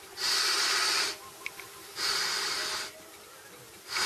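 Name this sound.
breath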